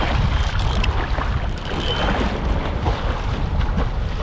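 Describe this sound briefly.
Wind buffeting the microphone in low rumbles, over the splash and lap of sea water around a kayak being paddled.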